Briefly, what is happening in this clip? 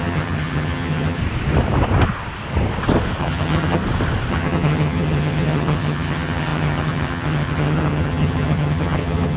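Ocean surf breaking and washing around the legs in the shallows, with heavy wind buffeting the microphone.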